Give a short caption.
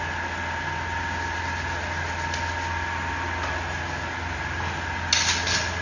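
Hands scraping and sweeping cremated bone fragments across a metal tray.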